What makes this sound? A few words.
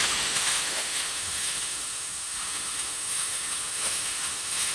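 water splashing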